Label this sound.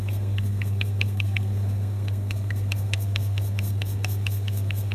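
pencil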